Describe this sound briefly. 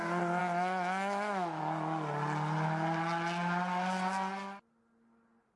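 Rally car engines revving hard through tight corners, the pitch climbing and dropping with throttle and gear changes. The loudest pass comes early.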